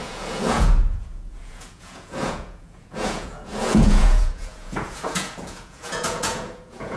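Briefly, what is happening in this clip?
Irregular knocks, clanks and rustling from someone working on an aluminium stepladder among timber beams.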